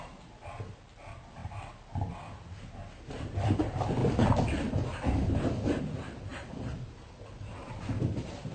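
Chow chow puppies play-fighting, with short puppy vocal sounds that are loudest about three and a half to five and a half seconds in.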